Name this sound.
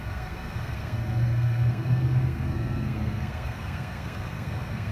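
vehicle engine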